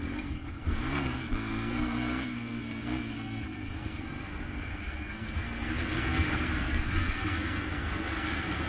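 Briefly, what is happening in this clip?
ATV engine running as the quad is ridden over a dirt trail, its revs rising and falling again and again.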